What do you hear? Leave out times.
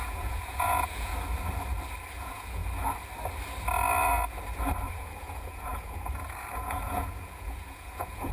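Rush and splash of water along the hull of a Melges 24 sailboat sailing fast under gennaker, with wind buffeting the microphone as a heavy rumble that swells and eases.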